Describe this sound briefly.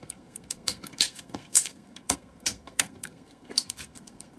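Slime being played with by hand.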